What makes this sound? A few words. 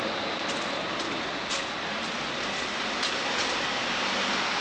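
street traffic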